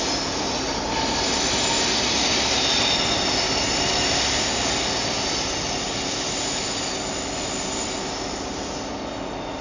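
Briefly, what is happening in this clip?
Wheels of a First Great Western InterCity 125 high-speed train squealing as it runs slowly over curved track and points, high shrill tones coming and going over a rumble of the wheels.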